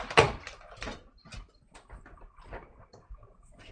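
Small clicks and taps of fingers pressing a front-panel USB header connector onto motherboard pins inside a PC case, with a sharper clack about half a second in.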